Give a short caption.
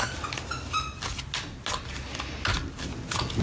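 A deck of tarot cards being shuffled by hand: soft scattered clicks and flicks of card on card.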